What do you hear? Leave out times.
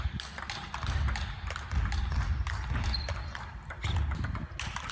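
Table tennis rally: a rapid run of sharp clicks as the ball strikes the rackets and bounces on the table, with the defender playing forehand chops.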